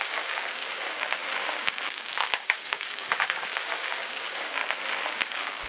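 Bubble wrap crackling and popping as a car tyre rolls over it: a dense, steady run of crackles with sharp pops scattered through, stopping abruptly at the end.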